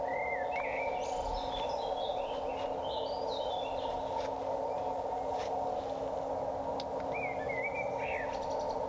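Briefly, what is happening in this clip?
Amateur radio transceiver receiving the QO-100 satellite downlink in SSB: receiver hiss with several faint steady tones, the beacons coming in weakly.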